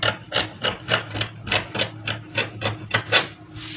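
Scissors cutting through cloth in a rapid run of short snips, about three a second, as a curved sleeve edge is trimmed.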